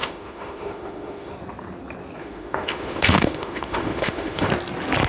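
A person biting and chewing grilled chicken close to the microphone: quiet at first, then from about halfway through a few short, sharp crunches and clicks of teeth going into the crisp meat.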